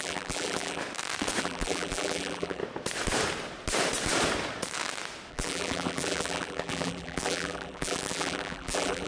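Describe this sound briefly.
Kometa Bhutan 25-shot consumer firework cake firing.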